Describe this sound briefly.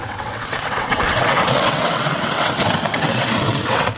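Skateboard wheels rolling over a dirt and grit track.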